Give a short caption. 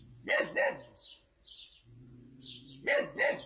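Dogs barking.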